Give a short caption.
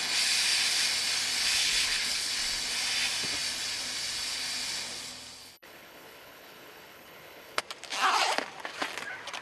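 Aerosol spray can crushed under a car tyre, its gas hissing out loudly and steadily.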